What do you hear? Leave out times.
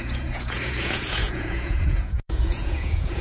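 Insects trilling in one steady, high-pitched drone over a low rumble on the microphone.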